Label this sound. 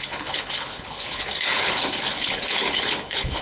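plastic bag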